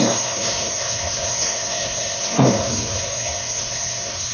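Minced lemongrass, chili and turmeric sizzling in oil in a nonstick frying pan, a steady hiss. A wooden spatula knocks once against the pan about two and a half seconds in.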